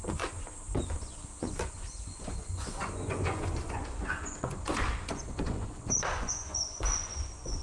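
Footsteps knocking on wooden flooring at a walking pace while a sliding door is opened on its track, with a high squeal in the second half.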